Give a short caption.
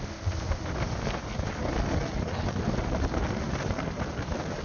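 Wind buffeting a phone's microphone on the open deck of a moving boat: a loud, gusting rush with heavy low rumble.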